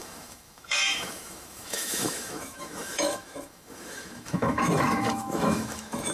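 Steel parts being set up on a hydraulic shop press: a few sharp metal knocks and clinks, one ringing about a second in, then a stretch of metal scraping and clattering around four and a half to five and a half seconds in as the steel press plate is pushed into place.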